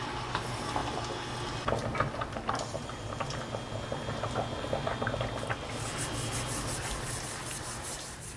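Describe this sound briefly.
Wooden chopsticks stirring glass noodles in a stainless steel pan of hot water, tapping and scraping against the pan, over a steady bubbling of the water.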